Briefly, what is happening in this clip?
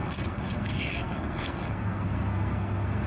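A plastic spoon scraping and stirring coffee grounds in a small ceramic bowl, soft short strokes.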